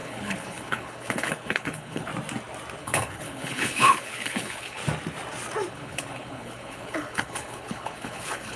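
Plastic parcel wrapping and bubble wrap crinkling and crackling as the package is pulled and torn open by hand, with a brief high vocal squeal about four seconds in.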